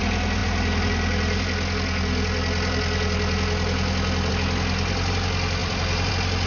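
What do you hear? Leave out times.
Heavy-equipment diesel engine running steadily at an even speed.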